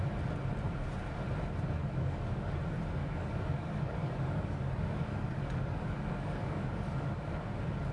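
Honda Vezel driving along, heard from inside the cabin: a steady low rumble of road and engine noise with no distinct events.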